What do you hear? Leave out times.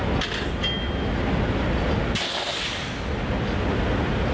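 Diesel locomotive idling loudly close by, a steady engine rumble.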